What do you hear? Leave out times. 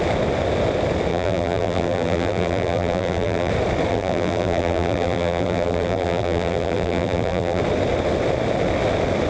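Apollo Jet Star microlight trike's engine and pusher propeller running steadily in level cruise, buried in steady wind rush on the wing-mounted camera's microphone.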